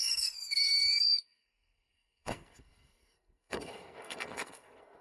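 Small whistling firework shrieking loudly for about a second, with a step in pitch partway through, then a sharp bang and, a little over a second later, a second bang followed by a short burst of crackling pops.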